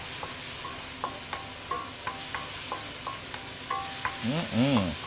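Tomato and aromatic paste with whole spices sizzling in oil in a stainless steel wok, a wooden spatula stirring and tapping against the metal several times a second, each tap ringing briefly. A short pitched sound rises and falls near the end.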